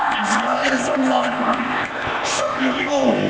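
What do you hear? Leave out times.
A man's voice over a stadium public-address system, speaking to a large crowd that murmurs under it, with scattered hand claps.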